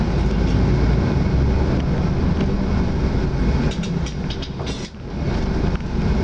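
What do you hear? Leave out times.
Cabin noise inside a moving Hyundai Universe coach.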